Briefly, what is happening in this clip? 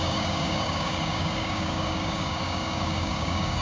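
Large diesel harvest machinery running steadily under load.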